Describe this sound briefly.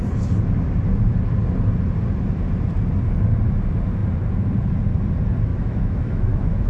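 Steady low road and engine rumble of a car driving at highway speed, heard from inside the cabin.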